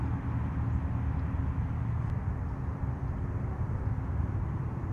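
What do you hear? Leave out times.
Steady low drone of distant engine noise over outdoor ambience.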